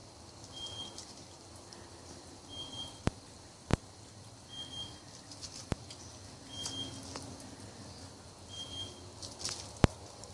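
Quenda (southern brown bandicoot) nibbling food from a hand: faint, crisp chewing crackles in short bouts. Several sharp clicks stand out above the chewing, and a short high chirp repeats about every two seconds.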